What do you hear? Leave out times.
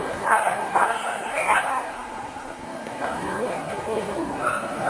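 Dog barking.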